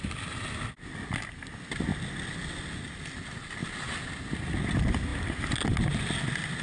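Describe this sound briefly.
Skis running over firm groomed snow, with wind rushing over the camera microphone. The run is broken by a handful of sharp thumps and clatters from the skis on jump take-offs and landings.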